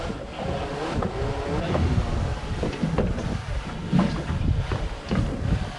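Small quadcopter drone hovering close by, its propeller whine wavering in pitch, over wind buffeting the microphone.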